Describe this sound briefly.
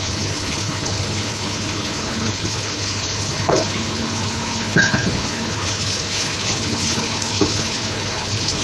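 Onions and peas sizzling in a non-stick frying pan, stirred and scraped with a wooden spatula.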